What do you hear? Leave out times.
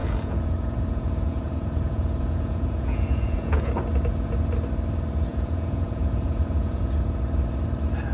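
Hand socket ratchet wrench clicking in irregular runs as a bolt is worked under a truck, with a few sharp metal clacks.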